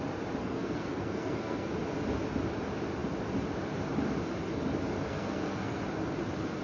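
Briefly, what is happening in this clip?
Heavy diesel construction machinery running and working.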